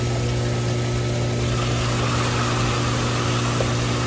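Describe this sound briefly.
Pool circulation pump motor running steadily, a constant low hum with water rushing through the plumbing.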